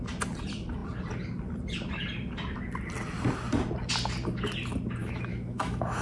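Mouth sounds of eating: soft chewing with wet lip smacks and clicks as a piece of vegetable filling is taken into the mouth and chewed, with sharper clicks about halfway through and again near the end.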